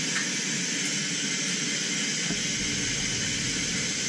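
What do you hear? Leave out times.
Loud, steady rush of air through a hyperbaric decompression chamber's valves as its pressure is changed.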